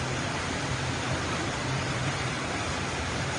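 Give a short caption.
Hailstorm: hail and heavy rain pelting down as a steady hiss.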